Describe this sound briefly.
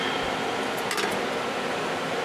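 Mazak SQT-10M CNC turning center running under power, a steady machine hum.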